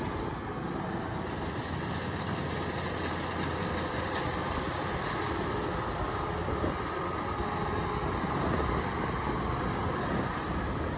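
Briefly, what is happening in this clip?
Engines of rice-harvesting machinery running steadily.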